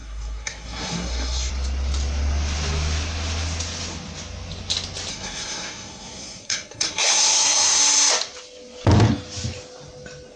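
Power drill running in one loud burst of about a second, followed a second later by a single heavy knock.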